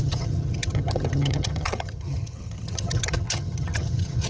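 Cardboard box being handled and pulled open by hand: a run of irregular crackles and clicks, with one sharp click about two seconds in. A steady low hum from the car runs underneath.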